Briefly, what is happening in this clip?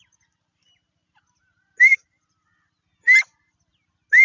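Grey francolin (teetar) calling.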